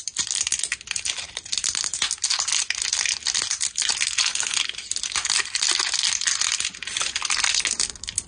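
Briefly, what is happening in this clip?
Plastic candy wrappers crinkling and tearing as small wrapped sweets are unwrapped by hand: many quick, irregular crackles.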